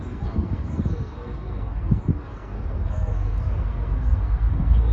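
Small birds chirping: short, high, falling chirps scattered through, over a steady low rumble that rises a little after a few seconds.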